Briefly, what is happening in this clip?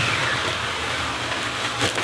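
Clear tape being peeled off the mesh of a screen-printing screen in one long, steady pull.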